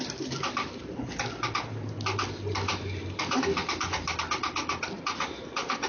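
Litter of young puppies playing and mouthing each other: a run of quick soft clicks and smacks, coming fastest past the middle at about five a second.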